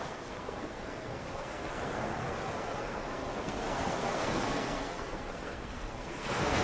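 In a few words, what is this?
ocean waves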